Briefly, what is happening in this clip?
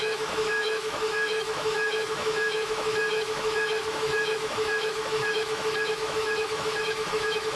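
Mafell FM 1000 router running as the spindle of a DIY CNC router.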